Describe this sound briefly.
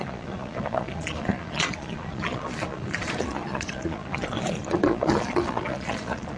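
Close-up wet chewing and lip-smacking of a man eating rice with fried onion greens and dal by hand, in many short irregular smacks.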